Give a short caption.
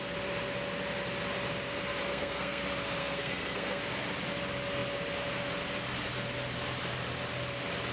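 Kobelco SK200 excavator's diesel engine running steadily under working load.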